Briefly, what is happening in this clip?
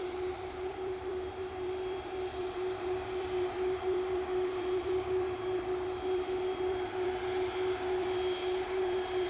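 Jet airliner taxiing with its jet engines running at idle.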